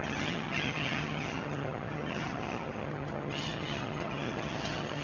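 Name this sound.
bird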